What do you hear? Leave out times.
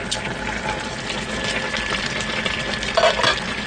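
Fish pieces in broth simmering in an uncovered pan.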